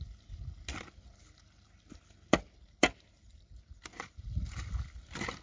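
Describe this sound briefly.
Wood being chopped.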